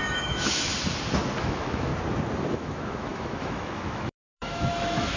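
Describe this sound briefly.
Alstom NS-93 rubber-tyred metro train pulling into a station: its electric drive whines, the whine falling in pitch as the train brakes to a stop.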